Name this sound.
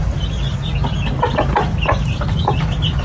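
rooster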